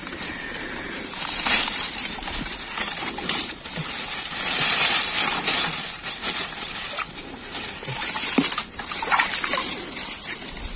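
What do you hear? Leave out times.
A steady high-pitched insect drone.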